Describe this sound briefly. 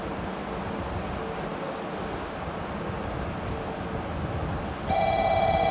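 Background rumble of a station.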